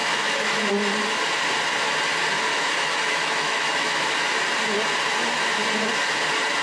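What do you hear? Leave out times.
Bee vacuum's motor running steadily.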